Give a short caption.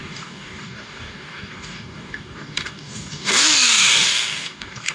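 A cast with a fishing rod and reel: a small click.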